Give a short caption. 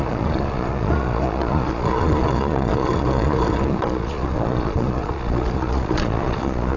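Low rumble of wind and motion on a moving action camera's microphone.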